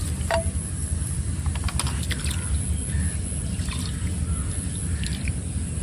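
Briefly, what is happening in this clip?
Rice being washed by hand in a small terracotta pot of water.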